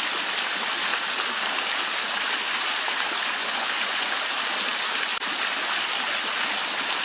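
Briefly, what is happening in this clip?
Henri Studio three-tier Renaissance fountain running: water spilling off the scalloped tiers and splashing into the basin below, a steady bright splashing with little low end.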